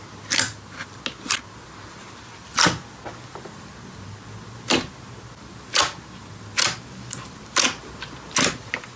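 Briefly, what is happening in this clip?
Fingers pressing into a crunchy green slime with a crusted top make a dense, continuous crackle.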